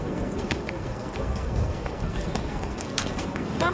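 Hooves of walking racehorses clip-clopping on a hard path, irregular single clicks, with people's voices in the background, one close by near the end.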